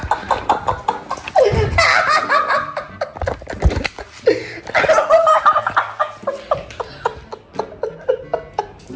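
People laughing hard in repeated bursts, with a single thump about three and a half seconds in.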